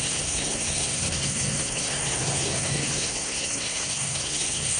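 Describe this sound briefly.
Compressed air and water blasting out of the open drain ball valve at the bottom of an air compressor tank: a loud, steady hiss of spray as condensate water is blown out while the tank is still under pressure.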